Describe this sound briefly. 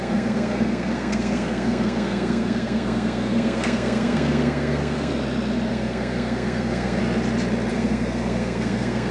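A TYM T474 tractor's diesel engine running steadily, its note changing a few times as engine speed or load shifts.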